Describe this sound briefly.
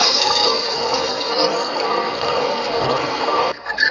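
Abrasive work on a metal part.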